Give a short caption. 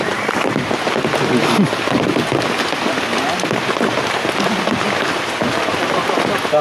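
Steady rain falling on stone and leaves, with frequent sharp taps of single drops landing close by.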